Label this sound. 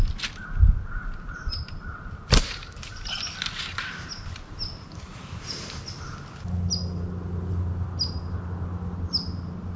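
bow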